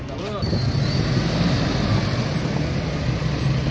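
A motor vehicle running close by: a steady low engine rumble with road noise, which comes up about half a second in and then holds. A man's voice is heard briefly at the very start.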